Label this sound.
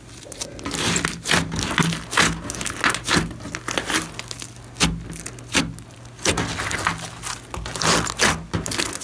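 slime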